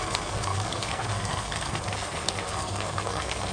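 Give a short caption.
Chicken curry bubbling and crackling at a simmer in a pot, with many small pops over a steady low hum.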